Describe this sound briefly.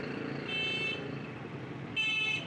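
Street traffic: a steady engine rumble with three short vehicle horn toots.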